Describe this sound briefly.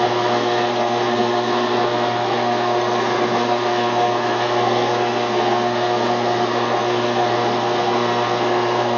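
Metal lathe running steadily with a constant motor hum while a cone-cutting attachment takes a light finishing cut on spinning aluminium round stock.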